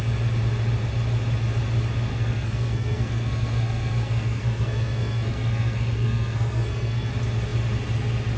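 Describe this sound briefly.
Combine harvester's diesel engine running with a steady low drone, heard from inside the cab.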